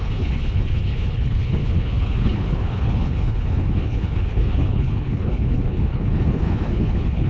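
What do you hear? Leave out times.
Steady, loud wind rushing over the microphone of a camera riding on a moving road bicycle, with the rumble of road traffic mixed in.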